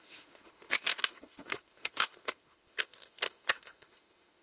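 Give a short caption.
5.56 mm green-tip 62-grain cartridges being pressed one by one from a stripper clip into a polymer AR-15 magazine: a string of irregular sharp clicks, the rounds snapping past the feed lips, with short pauses between.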